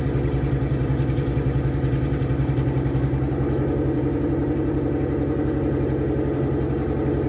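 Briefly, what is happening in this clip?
Ford SN95 Mustang GT V8 through an SLP Loudmouth 1 cat-back exhaust, cold-started.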